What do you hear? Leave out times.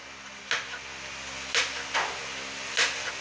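Kitchen knife slicing garlic cloves on a plastic cutting board.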